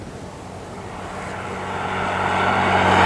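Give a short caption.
A road vehicle driving past.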